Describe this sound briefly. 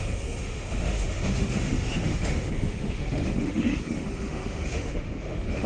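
Indian Railways ICF sleeper coaches rolling past close by: a steady rumble of steel wheels on the rails.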